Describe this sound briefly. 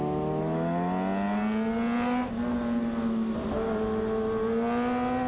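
Motorcycle engine pulling under way.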